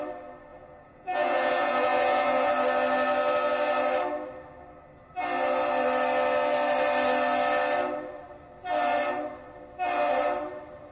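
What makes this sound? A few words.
ship horn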